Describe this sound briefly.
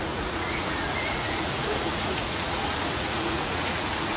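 Steady noise of water running in a small rock-lined stream.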